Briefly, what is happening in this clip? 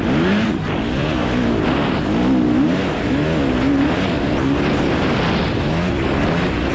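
Motocross dirt bike engine heard from an on-board camera, revving hard and repeatedly climbing and dropping in pitch as the rider works the throttle and shifts through the jumps and turns.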